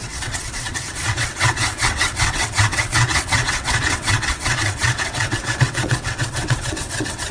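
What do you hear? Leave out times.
A hand-held abrasive block scrubbed rapidly back and forth along a rusty steel knife blade, scouring off heavy rust. The scrubbing runs in quick even strokes.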